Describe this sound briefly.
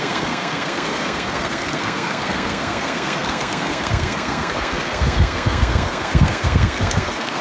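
River water flowing steadily in a continuous rushing wash.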